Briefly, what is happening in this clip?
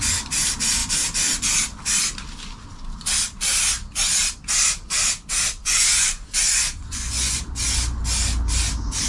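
Aerosol spray-paint can spraying a motorcycle exhaust pipe in many short hissing bursts.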